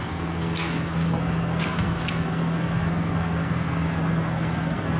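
Steady machine hum with a low, even drone, and a few light clicks as a dog eats from a steel bowl.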